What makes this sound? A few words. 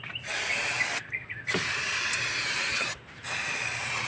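aerosol spray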